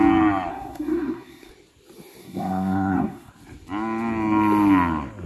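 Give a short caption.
A heifer mooing over and over.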